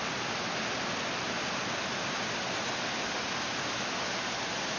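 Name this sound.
waterfall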